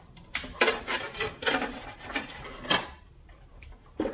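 Stiff steel wire scraping and clicking against sheet metal as it is fed and worked through a hole in a car's firewall: a quick run of rattles and scrapes, then one more clack near the end. The wire is catching and tangling inside the panel.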